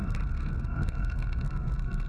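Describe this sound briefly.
Vehicle engine running with road noise, its low drone rising and falling in pitch as the speed changes.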